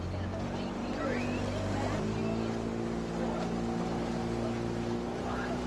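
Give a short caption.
Motorboat engine speeding up.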